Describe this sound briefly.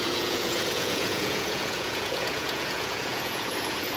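Heavy road traffic of trucks and cars running and creeping past, with engines and tyres making a steady rumble.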